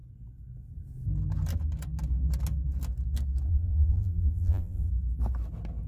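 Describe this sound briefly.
Keys jangling on a key ring at the ignition.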